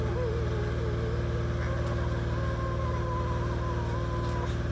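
An engine running steadily at idle, with a wavering higher tone over it.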